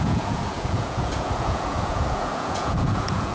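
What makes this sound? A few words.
wind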